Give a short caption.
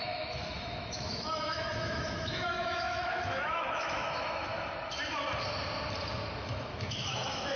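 Basketball game on a hardwood gym court: the ball bouncing as players dribble, with voices of players and coaches calling out, echoing in the large hall.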